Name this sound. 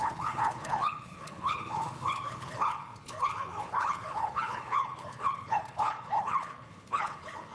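dog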